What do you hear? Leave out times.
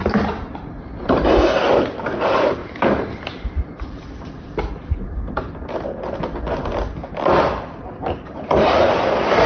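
Packaging being handled in an unboxing: a cardboard box opened and slid about, a clear plastic tray and plastic bags crinkling, with several sharp knocks as items are set down on the table.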